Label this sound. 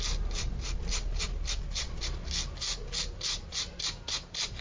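rubbing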